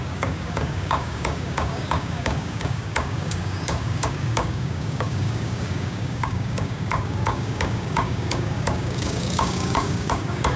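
Meat cleaver chopping roast pork on a thick round wooden chopping block: steady, even strikes about three a second, each a sharp knock with a short ring, with a brief pause about halfway through before the chopping resumes.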